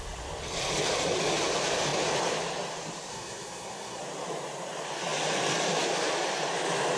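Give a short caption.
Small waves breaking and washing up a sandy beach.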